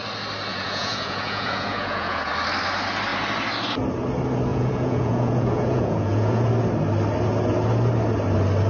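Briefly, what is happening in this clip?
Truck diesel engines running: first an old flatbed truck climbing a slope.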